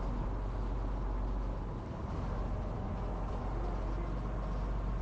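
A small boat's engine running steadily while under way, with a constant low rumble.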